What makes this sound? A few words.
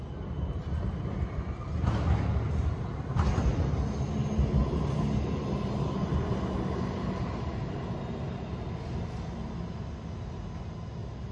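train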